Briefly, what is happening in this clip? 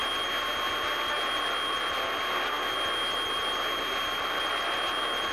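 Steady drone of a light aircraft's engine and cabin noise in cruise, with a steady high-pitched whine running over it.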